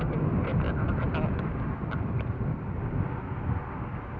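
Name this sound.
jet engine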